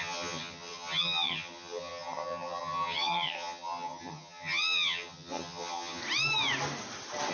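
High-pitched kitten meows, the same short rising-and-falling call repeated about every one and a half seconds, from a recording of kittens hidden in a bag. A lower, drawn-out call sounds once, a little after one and a half seconds in.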